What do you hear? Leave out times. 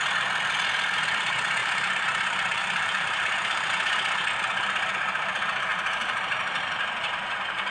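Sampled Class 33 diesel engine sound, a Sulzer eight-cylinder, played by a DCC sound decoder through the model locomotive's small speaker, running steadily with little bass.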